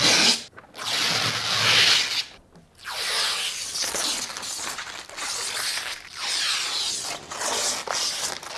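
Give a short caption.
Protective plastic film being peeled off and handled, a rustling, tearing noise in irregular stretches with short pauses.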